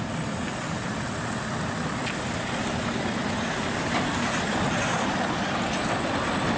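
Scania articulated tipper lorry's diesel engine running as the truck turns past at close range, the engine and tyre noise growing steadily louder.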